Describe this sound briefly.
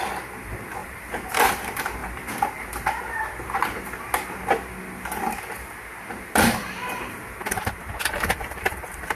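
Handling sounds of a plastic WPL D12 RC truck being turned over on a workbench and worked on with a screwdriver: scattered light clicks and knocks.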